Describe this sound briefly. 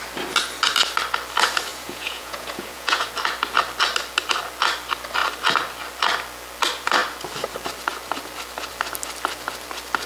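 Small clicks and scrapes of a hand screwdriver turning machine screws through an acrylic mount plate into a rotisserie motor's metal housing, snugged only finger tight.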